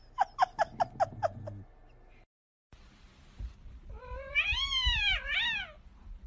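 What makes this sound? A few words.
cat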